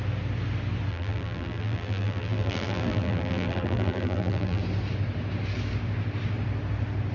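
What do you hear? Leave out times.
Steady low drone of a tuna purse seiner's engine and machinery.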